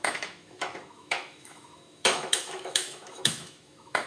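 A series of about six sharp clatters and knocks, the sound of metal kitchenware such as pots, a pan or utensils being handled.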